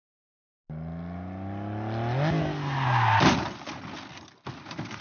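A car engine starting suddenly about half a second in and rising in pitch as it revs, ending in a loud crash a little over three seconds in, followed by scattered clattering and a second, smaller impact about a second later.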